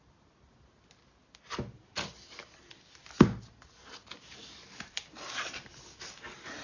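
An old cloth-covered hardback book being handled: paper and cover rustles, then one sharp thump about halfway through as the book is shut, followed by rubbing and rustling as it is turned and slid about. The noise stops abruptly at the end.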